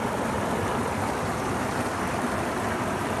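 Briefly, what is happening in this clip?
Small waterfall pouring over rocks into a stream: a steady rush of falling and flowing water.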